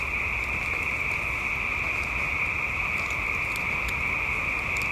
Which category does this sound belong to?
Soundscapes > Nature